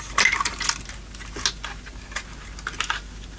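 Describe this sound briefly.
Light clicks, taps and small plastic knocks as screws are undone and a circuit board is handled and lifted out of a small plastic radio case.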